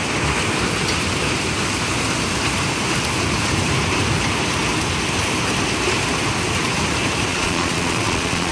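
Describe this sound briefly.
Hailstorm: hail and rain falling steadily, a dense even hiss with a few faint ticks.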